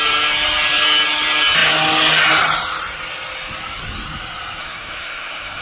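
Angle grinder with an abrasive disc running against a boat's propeller blades, sanding the metal clean for a fresh finish. It runs steadily, its pitch shifts about two seconds in, and it stops about three seconds in.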